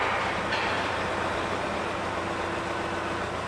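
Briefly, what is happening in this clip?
Heavy farm vehicle's diesel engine running steadily as it moves.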